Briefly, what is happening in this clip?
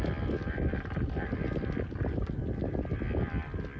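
Distant off-road motorcycle engine revving hard on a steep hill climb, its pitch rising and falling with the throttle.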